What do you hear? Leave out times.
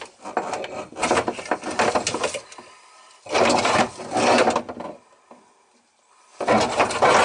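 Rubbing and scraping handling noises as the dishwasher's rubber drain hose is worked loose and pulled off the garbage disposal's inlet, in several bursts with quieter fumbling between.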